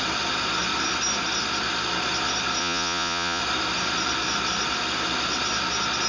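Cincinnati No. 2 tool and cutter grinder running, with its motorized work head spinning a hardened lathe center against the grinding wheel as the center is ground true. The result is a steady grinding noise over the whine of the motors.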